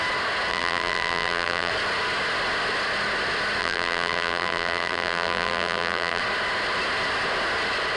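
Radio static: a steady hiss with faint steady whistling tones running through it.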